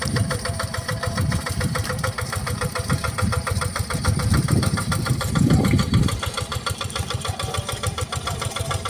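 Yanmar TF65R single-cylinder diesel engine on a two-wheel hand tractor, running steadily with a rapid, even beat of firing pulses while the tractor works through a paddy. It grows louder for a moment about five and a half seconds in, and the sound cuts off suddenly near the end.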